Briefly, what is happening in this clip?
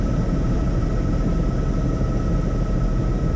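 Helicopter in flight: a steady, unbroken drone of rotor and engine with a constant whine on top.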